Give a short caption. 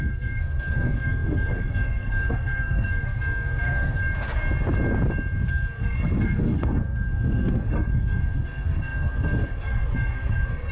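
Level-crossing warning bell ringing steadily as the crossing activates for an oncoming train, over a strong low rumble with irregular thuds.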